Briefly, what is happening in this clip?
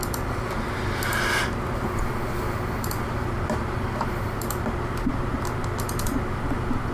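Sparse clicks of a computer keyboard and mouse, irregular and fairly quiet, over a faint steady low hum.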